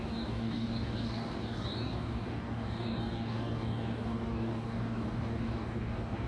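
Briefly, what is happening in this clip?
Steady ambient noise of an underground railway station platform, a constant rushing hiss with a low steady hum.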